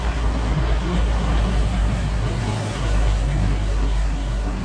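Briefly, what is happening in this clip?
Road traffic going by.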